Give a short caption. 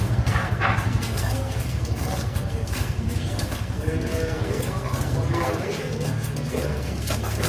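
Outdoor pedestrian-lane ambience.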